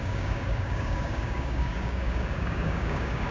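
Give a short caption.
Car interior noise while driving at highway speed: a steady low rumble of tyres and engine with wind noise.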